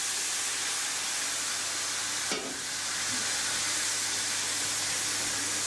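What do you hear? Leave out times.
Sauce base poured into a hot frying pan to deglaze it: after a short clink.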